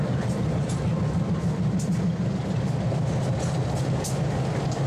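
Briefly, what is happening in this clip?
White Pass & Yukon Route narrow-gauge passenger train running, heard from aboard: a steady rumble with scattered clicks and clacks of the wheels on the rails.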